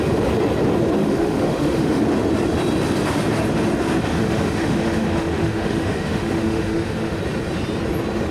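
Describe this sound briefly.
Freight train's covered hoppers, boxcars and tank cars rolling past close by at a steady speed: a continuous rumble of steel wheels running on the rails.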